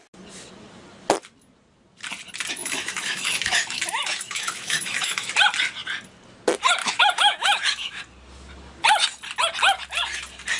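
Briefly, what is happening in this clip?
A dog barking, with a long stretch of people laughing in between.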